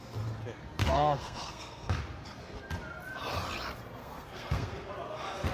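Basketball bouncing on a gym floor: a loose, irregular dribble of about eight low thuds, with brief voices in between.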